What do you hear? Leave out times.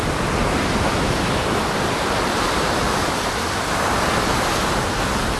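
Heavy surf breaking with wind.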